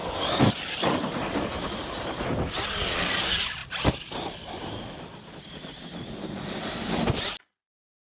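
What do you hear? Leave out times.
Electric 1/8-scale Arrma Kraton EXB RC truck running on gravel and dirt: motor and drivetrain whine with tyres scrabbling, rising and falling in surges as it accelerates and lands.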